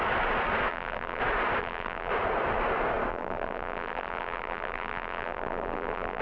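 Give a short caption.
Wind and rough sea rushing loudly and steadily.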